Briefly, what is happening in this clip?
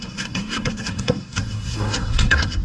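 Small metal parts being fitted by hand: irregular light clicks and scrapes of a screwdriver, a nut, washers and a bolt against a lawn mower's metal rear guard.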